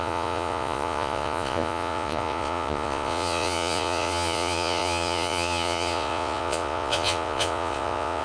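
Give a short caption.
A few faint clicks.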